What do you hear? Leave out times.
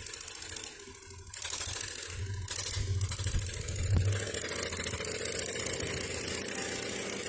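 An engine running steadily in the background.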